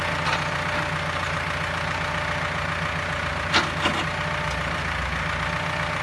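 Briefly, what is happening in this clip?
Engine idling steadily to power a Foster DP2 backhoe.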